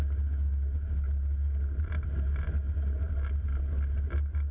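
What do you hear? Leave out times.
Mersey-class lifeboat's twin diesel engines running steadily under way, a constant deep drone, with water splashing and slapping against the hull.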